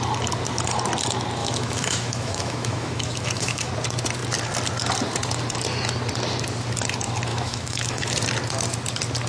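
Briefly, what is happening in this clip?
Crinkling and crackling with many small, sharp clicks as communion elements are unwrapped and broken by hand close to the microphone, over a steady low hum.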